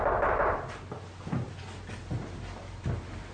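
Rapid run of loud knocks on a flat's front door, lasting about a second, followed by a few fainter thumps.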